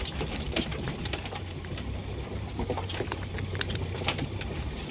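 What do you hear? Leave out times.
Lowered Toyota Kijang driving on a rough dirt track, heard from inside the cabin: a steady low engine hum with scattered short knocks and rattles from the car over the bumps.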